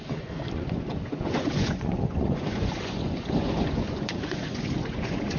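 Wind blowing across the microphone, with waves lapping at the boat, and a single sharp click about four seconds in.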